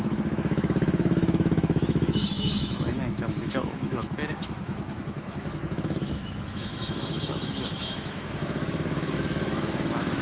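A motorbike engine running close by, loudest about one to two seconds in, then a steadier engine hum continuing underneath. A brief high-pitched beep sounds about two seconds in.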